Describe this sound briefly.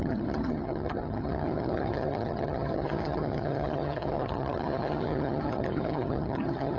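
Heavy rain falling steadily in a downpour.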